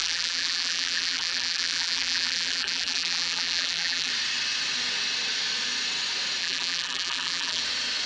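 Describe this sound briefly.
CNC router's spindle running at speed with its saw-blade head, a steady high-pitched whine.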